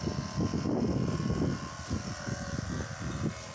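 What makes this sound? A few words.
wind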